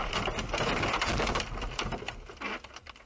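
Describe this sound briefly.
A car crashing off the road into trees.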